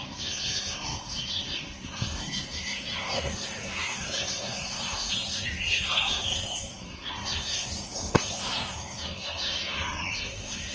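Morning chorus of many small songbirds chirping and twittering together, with repeated short falling whistled notes. A single sharp click about two-thirds of the way through.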